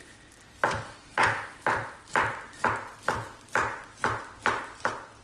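Knife chopping through cooked rotisserie chicken breast onto a cutting board, dicing it: about eleven evenly spaced chops, roughly two a second, starting a little under a second in.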